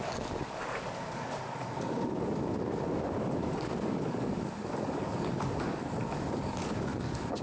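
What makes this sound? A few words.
skateboard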